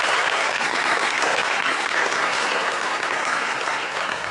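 Audience applauding, many hands clapping at once, slowly dying down toward the end.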